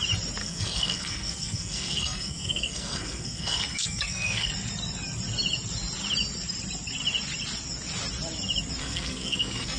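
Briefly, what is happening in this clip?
Insects droning steadily in a high-pitched, unbroken chorus.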